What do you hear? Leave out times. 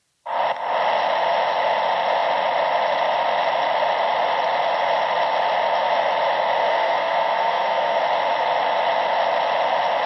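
Steady, even hiss like radio static.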